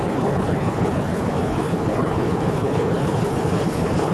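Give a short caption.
CP 1557, an MLW MX620 diesel locomotive, its ALCO 251 V12 engine idling steadily.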